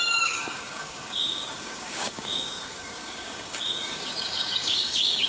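Woodland songbirds singing: a high note repeated about once a second, a short loud call near the start, and a fast trill stepping down in pitch near the end. One sharp tap sounds a little before halfway.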